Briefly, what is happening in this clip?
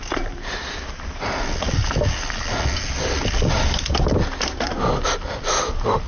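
Mountain bike descending a dirt singletrack: the knobby tyres rumble over the dirt and the bike knocks and rattles irregularly over bumps.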